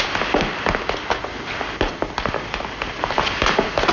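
Footsteps on a plank floor and sharp knocks as a wooden bench is taken hold of and lifted away, an irregular scatter of taps.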